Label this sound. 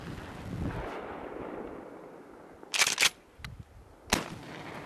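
shotgun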